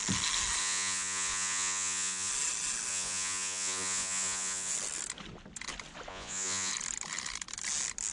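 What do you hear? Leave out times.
Fishing reel cranked fast and steadily, its gears and clicker whirring as a hooked fish is reeled in.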